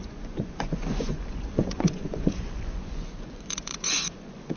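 Knocks and taps of gear being handled on a fishing kayak over a low rumble, with a short rasping hiss about four seconds in.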